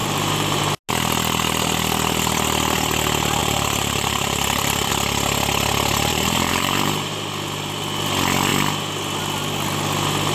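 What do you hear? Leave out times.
Small engine of a homemade mini tractor running steadily as it pulls a fully loaded trolley, its engine speed dropping and picking back up a few times.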